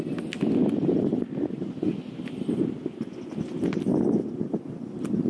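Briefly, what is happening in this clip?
Footsteps and rustling in dry, matted grass and brush, with a few light knocks, as bent metal conduit hoops are handled and pushed into the ground.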